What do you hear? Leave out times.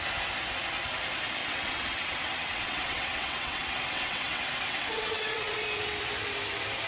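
Band sawmill blade running through a large teak log, a steady hissing noise. Its texture shifts abruptly a few times.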